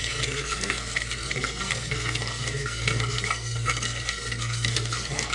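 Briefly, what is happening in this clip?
Wire whisk beating melted butter and sugar in a bowl: a continuous fast scraping and clicking of the wires against the bowl.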